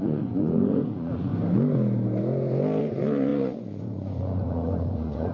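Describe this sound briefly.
Desert trophy truck's race engine passing at speed. It runs at a steady high pitch.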